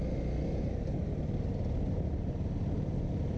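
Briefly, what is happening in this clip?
Honda CRF250L's single-cylinder engine running steadily as the dirt bike rides slowly along a rough trail, with rumble and clatter from the bike over the ground.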